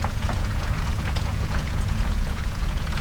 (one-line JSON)
{"title": "Chapel Fields, Helperthorpe, Malton, UK - occasional thunder ...", "date": "2019-08-04 21:15:00", "description": "occasional thunder ... SASS on a tripod ... bird calls ... starling ... background noise ... traffic etc ...", "latitude": "54.12", "longitude": "-0.54", "altitude": "77", "timezone": "Europe/London"}